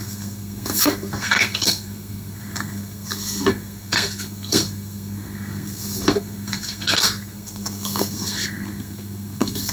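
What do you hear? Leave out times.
Postcards handled one by one off a stack: faint, short taps and slides of card against card at irregular intervals, over a steady low electrical hum.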